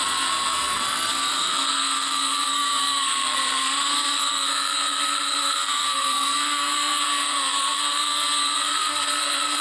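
An X525 quadcopter's four brushless motors spinning 3-blade propellers, heard from the frame-mounted camera: a steady high whine that wavers slightly in pitch as the craft comes down low to land.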